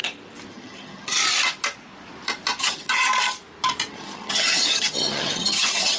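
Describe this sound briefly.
Steel bricklaying trowel working bricks and mortar: irregular sharp clinks and taps against brick, with short scrapes scattered through.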